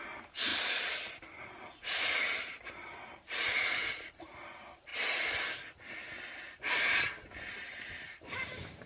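Breath blown by mouth into the valve of a self-inflating camping mat's built-in pillow: a series of strong exhalations about every one and a half seconds, about seven in all, the last one weaker.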